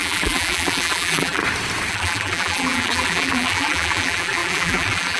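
Heavy rain falling in a steady hiss, with scattered louder drops tapping close by; the hiss thins a little about a second in.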